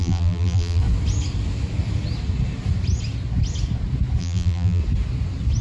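A small bird chirping repeatedly in short, high chirps about twice a second, over a low, uneven rumble.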